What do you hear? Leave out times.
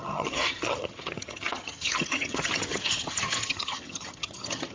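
Close-miked chewing of cheesy shepherd's pie (ground beef, vegetables, mashed potato and melted cheese), a dense, irregular run of wet mouth clicks, smacks and soft bites.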